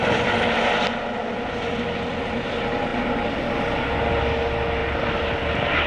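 Eurocopter EC135 air ambulance helicopter flying away after take-off: a steady whine over the rotor and engine noise. The sound drops in level about half a second in, then holds.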